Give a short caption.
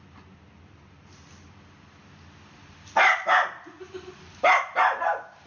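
A poodle barking at a black balloon.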